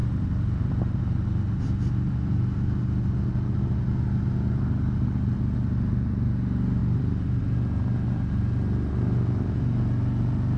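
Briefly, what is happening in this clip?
Harley-Davidson V-twin touring motorcycles riding in a group at a steady cruise, the rider's own Electra Glide engine mixed with the other bikes around it.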